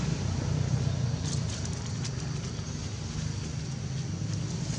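Steady low hum of a running engine, with a few faint ticks about one and a half seconds in.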